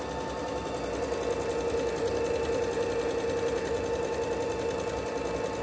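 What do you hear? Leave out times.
Singer Fitline 6700 computerized sewing machine stitching a baby picot pattern.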